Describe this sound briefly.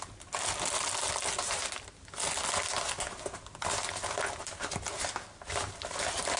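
Plastic zip bags crinkling and rustling as gloved hands handle and sort through them, in irregular spells broken by short pauses.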